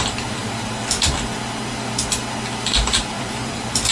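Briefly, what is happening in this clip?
Irregular, scattered clicks from a computer keyboard and mouse, over a faint steady hum.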